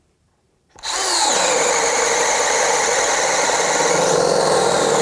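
Craftsman V20 brushless RP 1/2-inch hammer drill driver, in high gear, boring a 1.25-inch spade bit into a wooden board. It starts about half a second in and runs steadily under load. On its small 2 Ah battery the motor slows noticeably as it cuts, without stalling.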